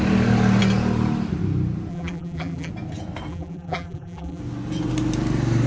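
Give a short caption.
An engine running, steady with a fast pulsing beat.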